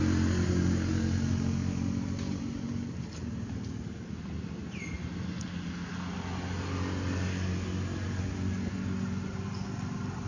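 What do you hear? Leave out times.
A motor vehicle's engine running and slowly fading away, with a steady high thin whine underneath.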